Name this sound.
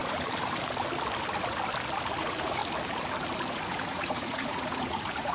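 water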